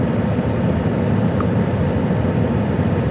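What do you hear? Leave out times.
Steady low rumble of a car, even and unchanging with no revving, with a few faint ticks.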